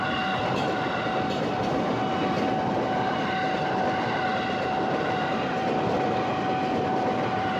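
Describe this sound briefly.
KRL Commuter Line electric multiple units at a level crossing.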